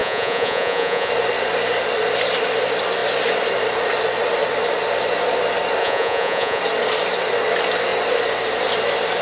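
Water sloshing and splashing as whole raw ducks are rubbed and turned by hand in a plastic tub of water, over a steady rush of water.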